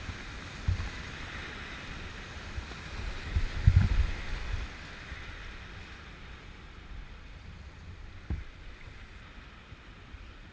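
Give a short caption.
Rushing whitewater of a steep rocky river rapid heard from a kayak running it.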